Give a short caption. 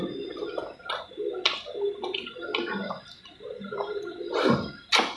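Close-miked mouth sounds of rice and chicken curry being eaten by hand: wet chewing and lip smacks, heard as a string of irregular clicks.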